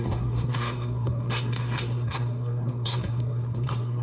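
Irregular sharp clicks and crackles of broiled shell-on shrimp shells being worked at close range, over a steady low hum.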